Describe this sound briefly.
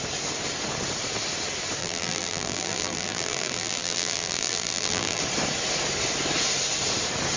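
AH-64D Apache attack helicopter running on the ground, its twin turboshaft engines giving a steady high-pitched whine as the main and tail rotors turn.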